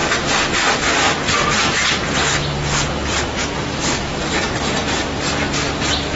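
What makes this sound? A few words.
paint strokes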